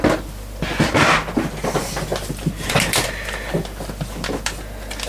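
Handling noises while rummaging for spare bulbs: a loud knock about half a second in, then scattered small clicks and the rustle of a plastic parts bag being handled.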